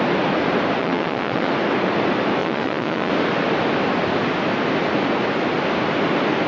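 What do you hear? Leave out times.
Ocean surf giving a steady, unbroken hiss, with no single wave standing out.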